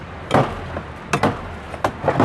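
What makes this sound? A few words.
knocking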